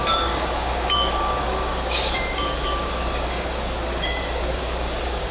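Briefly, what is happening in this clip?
Chimes ringing a few scattered, bell-like notes at irregular moments, over a steady low hum and hiss.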